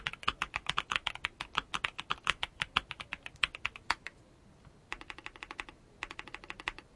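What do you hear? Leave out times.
Fast, continuous typing on a Monsgeek M2 mechanical keyboard with a polycarbonate plate, Domikey Deep Sea linear switches and Domikey Fading cherry-profile keycaps: a dense run of keystroke clacks.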